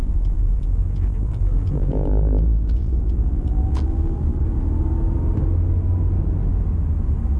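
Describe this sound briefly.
Inside the cabin of a Honda S2000 on the move: its four-cylinder engine and the road make a steady low rumble.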